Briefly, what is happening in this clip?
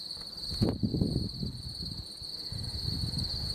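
Crickets chirping steadily in one continuous high trill.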